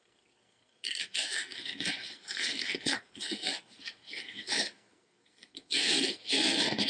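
A multi-strand metal chain necklace rattling and sliding as it is handled and laid out on a tabletop. It comes in two spells: one starting about half a second in, the other near the end.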